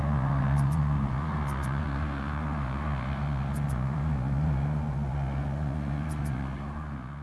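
Steady low hum of a running engine, fading out near the end.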